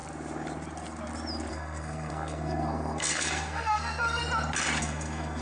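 A dog handler's two short calls to the dog, about three and four and a half seconds in, over a steady low hum.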